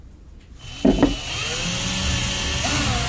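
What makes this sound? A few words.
drill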